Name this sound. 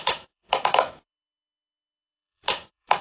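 clicking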